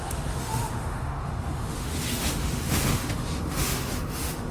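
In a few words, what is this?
handling noise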